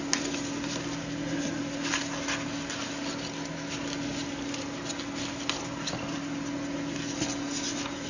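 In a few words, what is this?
paper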